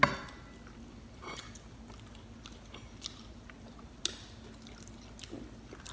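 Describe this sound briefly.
People biting and chewing pizza slices with crust, with small scattered crunches and mouth sounds.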